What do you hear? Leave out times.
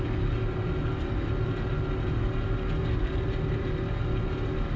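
Skater performance boat's engines running hard at high speed, a loud steady drone heard from the open cockpit.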